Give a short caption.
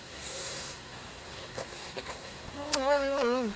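Scattered light clicks and crackles of fingers picking apart grilled fish.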